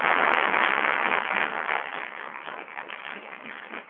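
Audience applauding, loudest over the first two seconds and then thinning out.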